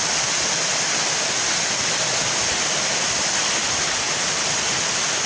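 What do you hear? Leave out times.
Water spilling over a small concrete river weir: a steady rushing.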